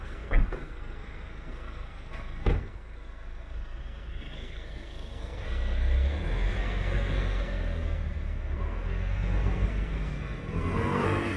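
Street traffic: a motor vehicle goes by close at hand, its low engine rumble and tyre noise swelling from about five seconds in and loudest near the end. Earlier come two sharp knocks about two seconds apart.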